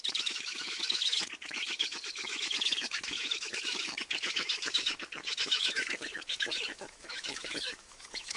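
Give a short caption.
A brood of black stork nestlings begging for food all together in a continuous, rapid raspy chatter while an adult feeds them at the nest.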